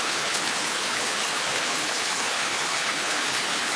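Steady rain falling, an even hiss that does not let up.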